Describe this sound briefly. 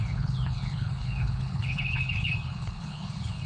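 Several songbirds singing in the woods.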